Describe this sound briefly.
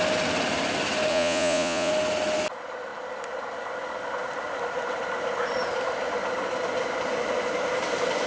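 A Tyne and Wear Metrocar (Class 994) running past on the track.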